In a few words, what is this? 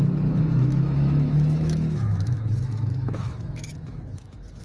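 engine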